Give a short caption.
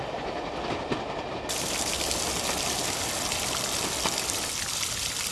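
Coaches of a steam train rolling past, the wheels clicking over the rail joints.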